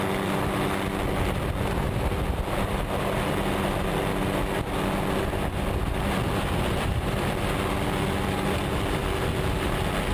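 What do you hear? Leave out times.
Helicopter in flight: the steady drone of its engine and rotors, with a constant hum of several even tones under a rushing noise.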